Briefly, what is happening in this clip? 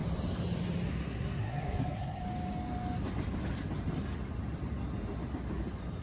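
Amtrak passenger cars rolling past on the rails, a steady low rumble of wheels on track.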